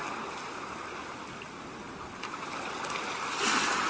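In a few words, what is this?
waves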